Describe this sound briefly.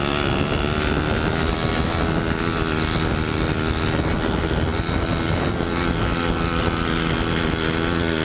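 Mini chopper's small engine running under way, its pitch shifting as it changes speed.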